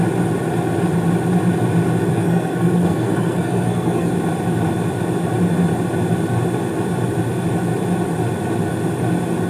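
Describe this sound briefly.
2016 Carrier single-stage gas furnace running in heat mode with its cover off: a steady hum from the draft inducer motor together with the rush of the lit gas burners.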